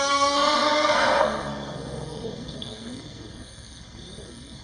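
Young Asian elephant bull calling for his missing mother: one long, loud cry with a clear pitch, strongest for the first second and a half, then sliding lower and fading away over the next second or so.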